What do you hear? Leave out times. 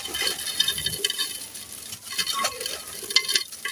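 Dry, gritty sand-cement crushed and crumbled by hand over a pot: dense crunching and crackling of breaking grains and chunks. It comes in loud spells with a couple of quieter gaps.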